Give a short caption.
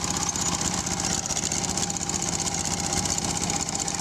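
Kubota K75 hand tractor's single-cylinder diesel engine running steadily under load as it drives a rotary tiller through dry soil.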